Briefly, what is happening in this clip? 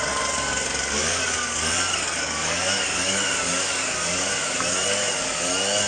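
Small engine of a backpack misting machine running continuously while anti-dengue insecticide is sprayed, its pitch wavering up and down.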